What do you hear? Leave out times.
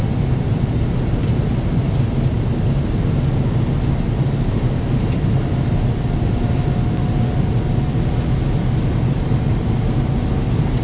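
Steady cabin noise inside an Airbus A350-900 in flight: the low, even drone of its Rolls-Royce Trent XWB engines and the airflow over the fuselage.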